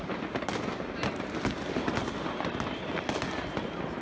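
Fireworks and firecrackers going off across a city, a dense, unbroken string of irregular bangs and cracks with no pause.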